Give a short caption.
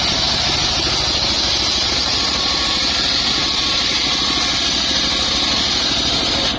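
Homemade engine-driven table circular saw running steadily, its large blade spinning and ripping gmelina logs lengthwise into beams and rafters.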